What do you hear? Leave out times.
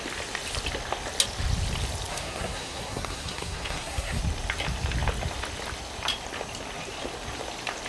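Chicken wings deep-frying in hot peanut oil in a cast-iron Dutch oven: a steady sizzle with scattered pops and crackles. Wind buffets the microphone with a low rumble a few times.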